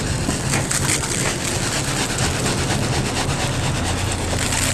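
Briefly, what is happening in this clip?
Salt poured from a box onto the raw skin of a whole pig.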